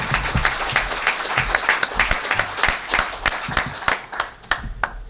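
Audience applauding: a dense patter of many claps that thins out to a few last separate claps near the end.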